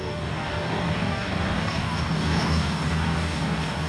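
M4 Sherman tank driving along a road: a steady, low engine rumble.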